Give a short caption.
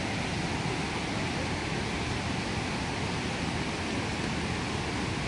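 Floodwater of a swollen river rushing and churning over its banks and a weir: a steady, even rushing noise.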